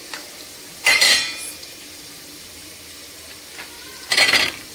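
A stainless steel pan clanks down onto a gas stove's burner grate about a second in and rings briefly. Near the end, raw potato wedges drop into the steel pan with a short clatter.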